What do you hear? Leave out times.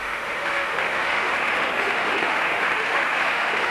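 A group of people clapping.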